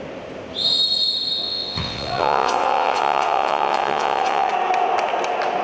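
A referee's whistle blown once for about a second, starting about half a second in; then spectators cheering and shouting, with many sharp repeated beats.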